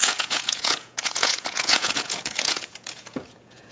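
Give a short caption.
A foil trading-card pack wrapper being torn open and crumpled by hand.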